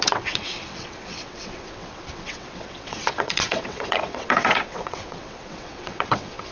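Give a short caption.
A dog working a wooden puzzle board with nose and paw, knocking and sliding its wooden blocks and pegs: irregular clusters of sharp wooden clicks and clatter with short quiet gaps.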